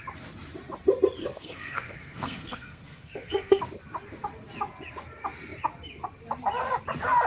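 Chickens clucking, with short calls scattered throughout and a longer, louder call about seven seconds in.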